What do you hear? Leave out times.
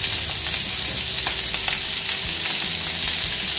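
Beef liver and beef suet skewers sizzling and frying in fat on a hot cast-iron griddle pan.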